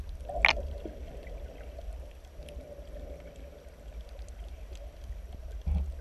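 Muffled underwater ambience heard through a waterproof camera housing: a low rumble of water surging in the shallows, with faint scattered clicks. A sharp knock comes a little under half a second in and a heavier low thump near the end.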